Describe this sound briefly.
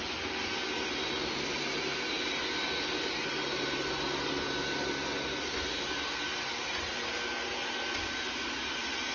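Xiaomi Robot Vacuum S10 running: a steady fan whir and hiss with a few whining tones.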